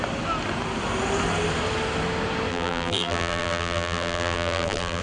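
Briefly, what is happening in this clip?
Fire trucks' engines running along a roadside under a steady wash of noise.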